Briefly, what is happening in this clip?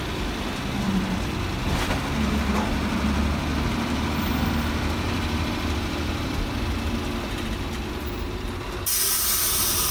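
Mercedes-Benz 366 diesel engine of a DINA CATOSA Sansón bus running as the bus travels.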